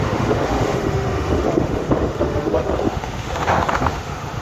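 Sport motorcycle engine running while riding along a road, with wind buffeting the handlebar-mounted microphone.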